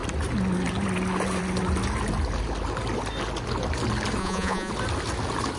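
Open-air lakeside ambience: a steady rushing noise with scattered small ticks, and a low hum held for a second or two, heard twice.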